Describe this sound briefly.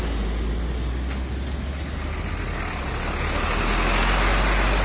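Heavy diesel engine of earth-moving machinery running under load.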